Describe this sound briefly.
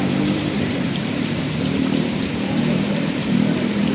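Steady rain falling on a wide paved square, an even hiss throughout, with a low shifting hum underneath.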